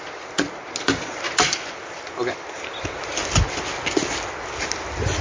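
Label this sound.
wooden sticks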